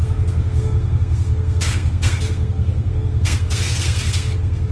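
A stopped diesel passenger train's engine running at idle, a steady low rumble, with several short hissing bursts about two seconds in and again about three and a half seconds in.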